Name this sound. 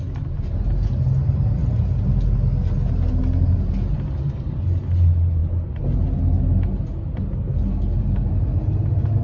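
bus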